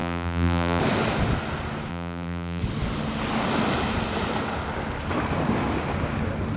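Wind gusting across the microphone, swelling and easing every few seconds, over the wash of waves on the water. A faint low steady hum runs underneath.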